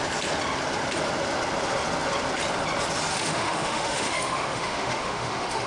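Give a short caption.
Sulzer LDE 2100 diesel-electric locomotive rolling past.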